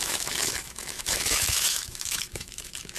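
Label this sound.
foil wrapper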